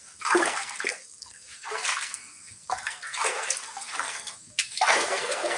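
Water splashing and sloshing in repeated bursts about a second apart, from a wet swimmer climbing wooden steps up out of a cenote pool.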